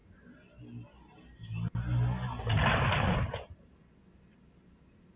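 Small dirt bike's engine building up to full throttle for a jump, loudest about two and a half seconds in, then cutting off suddenly about a second later as the ride ends in a crash. The sound is thin and muffled, recorded through a home security camera's microphone.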